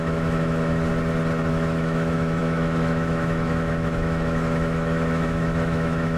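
Inflatable dinghy's outboard motor running at a steady cruising speed, its note holding constant.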